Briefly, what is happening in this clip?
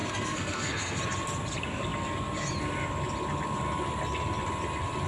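Radio-controlled model fishing boat running at steady cruising speed, its motor giving a thin, even whine over a low hiss.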